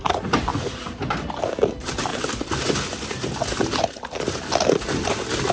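Pit bull chewing a treat close up: a run of irregular crunching and clicking bites.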